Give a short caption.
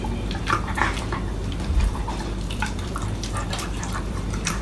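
Rottweiler puppy chewing and crunching raw food taken from a hand: faint, irregular crunches and mouth clicks.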